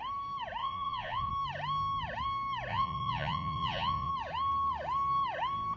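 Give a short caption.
Emergency vehicle siren on an ambulance supervisor's SUV, cycling quickly.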